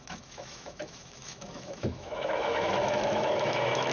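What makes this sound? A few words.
forge blower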